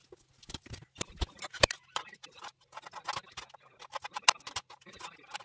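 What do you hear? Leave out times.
Kitchen knife knocking on a wooden cutting board while vegetables are chopped by hand, in short irregular runs of knocks.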